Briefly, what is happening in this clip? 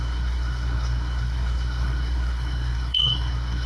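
Steady low electrical hum from the recording setup.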